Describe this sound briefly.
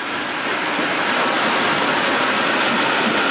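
Electric locomotive hauling passenger coaches passing close.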